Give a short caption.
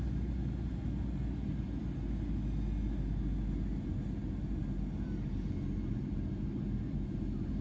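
Cabin noise inside a Southwest Airlines Boeing 737 in flight: a loud, even, low rumble of the jet engines and the air rushing past the fuselage, with a steady hum running through it.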